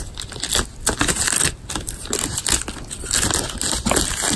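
Clear plastic shrink wrap being torn and peeled off a cardboard Blu-ray box set, an irregular run of crinkles and crackles.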